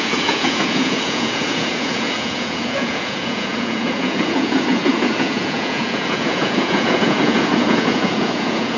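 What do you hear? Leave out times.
A freight train's wagons rolling past on the rails: a steady rumble of wheels on track.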